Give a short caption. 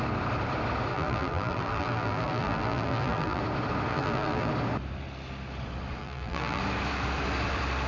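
Heavy farm machinery engines running steadily, heard in several short clips that cut abruptly from one to the next.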